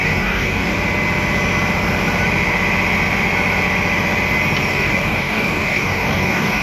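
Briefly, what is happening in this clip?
Heavy road-construction machinery running.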